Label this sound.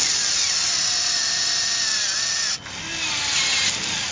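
RC excavator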